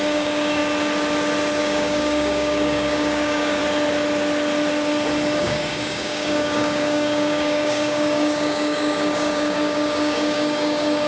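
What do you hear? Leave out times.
Akyapak plate rolling machine running as its rolls bend a steel plate into a cylinder: a steady mechanical drone with a held tone that wavers at times.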